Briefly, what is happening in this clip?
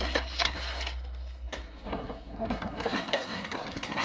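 Plastic shopping bags and packaging rustling and crinkling as groceries are pulled out and handled, a dense run of crackles.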